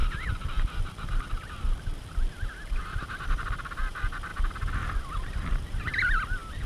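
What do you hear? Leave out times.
Emperor penguin colony calling: many adults and chicks calling at once in a continuous, overlapping chorus, with a low rumble underneath.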